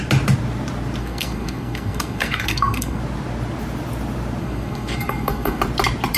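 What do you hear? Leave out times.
A whisk beating creamed butter and sugar in a glass mixing bowl, in several separate bursts of quick scraping strokes with sharp clinks of the whisk against the glass.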